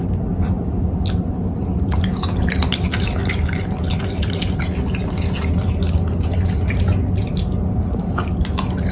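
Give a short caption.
A raccoon chewing grapes: wet smacking and crunching in many short irregular clicks, with water dripping as it washes them in a tub.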